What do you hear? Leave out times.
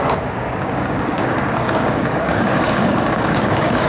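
HO-scale model train, an EF81 electric locomotive with its coaches and wagons, rolling along sectional track.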